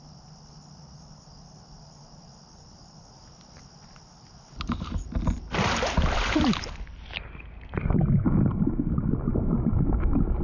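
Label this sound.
underwater ambience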